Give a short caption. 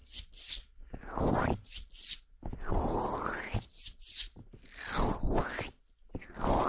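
Hands rubbing and cupping over the ear-shaped capsules of a binaural microphone.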